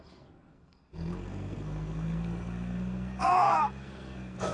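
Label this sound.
truck engine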